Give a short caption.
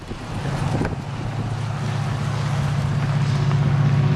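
Steady low diesel engine drone from the approaching Canadian Pacific train's locomotives, growing slowly louder, over road traffic passing close by.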